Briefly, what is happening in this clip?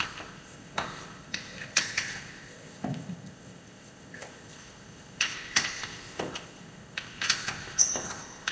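Bolts being turned and tightened at an exercise bike's floor stabilizer.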